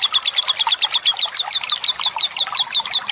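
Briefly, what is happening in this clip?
Lovebird giving its long, unbroken 'ngekek' chatter.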